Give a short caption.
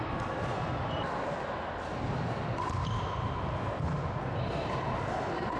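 Indoor volleyball play.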